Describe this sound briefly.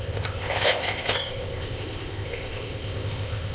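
Fish frying in hot oil in a wok, a steady sizzle under a low steady hum.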